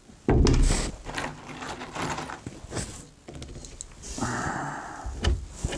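Knocks and clicks of a Ryobi cordless drywall screw gun being handled while its depth-setting nose cone is turned to set a deeper screw depth. A steady noise lasts about a second near the end as the gun is brought to the drywall.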